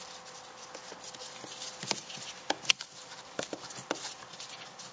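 Plastic brake fluid reservoir cap being handled and screwed back on: scattered light clicks and scrapes, over a steady faint hum.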